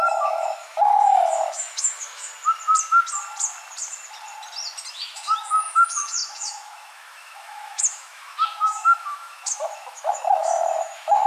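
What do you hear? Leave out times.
Forest birds calling.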